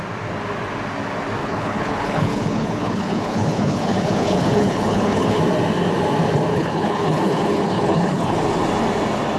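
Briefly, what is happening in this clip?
Articulated electric trams running on street track.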